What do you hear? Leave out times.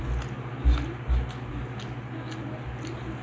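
Close-up eating sounds: chewing a mouthful of rice and vegetables, with short squishing clicks as fingers mix soft rice on a metal plate.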